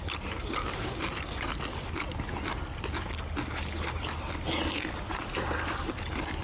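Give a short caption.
Several people eating spicy braised monkfish with bean sprouts: chewing and slurping, with chopsticks clicking against plates and bowls.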